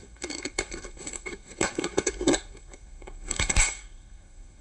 Sound effects > Objects / House appliances
Airsoft MP5 Mag insertion handling noise - DJImic3 Split mono
Air-soft, DJI, Mag, MP5